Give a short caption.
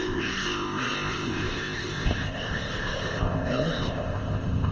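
Yamaha motocross bike's engine revving up and down as it is ridden around a dirt track, the pitch climbing and falling again and again with the throttle and gear changes.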